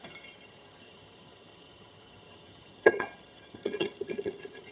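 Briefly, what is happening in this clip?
Metal engine parts and tools clinking and clattering against each other and against the aluminium crankcase as they are handled and fitted during assembly.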